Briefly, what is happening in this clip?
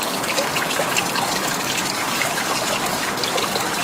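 Steady, even hiss of outdoor background noise, unchanging throughout.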